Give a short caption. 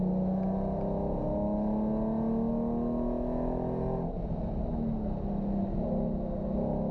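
Nissan 350Z's V6 engine pulling hard. Its pitch climbs steadily through the revs and drops back at each gear change, several times.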